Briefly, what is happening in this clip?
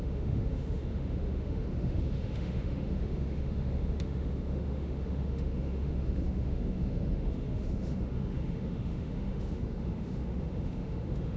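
Steady low rumble inside a moving car's cabin: engine and tyres running on a wet road.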